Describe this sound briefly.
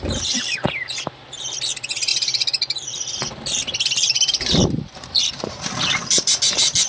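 A flock of budgerigars chattering and chirping continuously in high, dense warbles.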